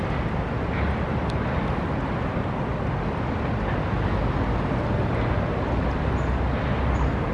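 Steady low rumble of city road traffic, an even noise with no distinct events.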